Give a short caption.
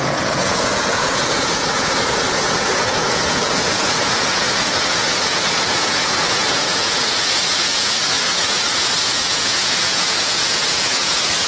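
Thousands of Chinese string firecrackers laid over the ground exploding together, the bangs so dense that they merge into one continuous, loud, even crackling noise that holds steady throughout.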